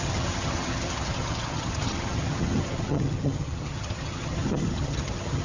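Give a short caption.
Road traffic on a city street.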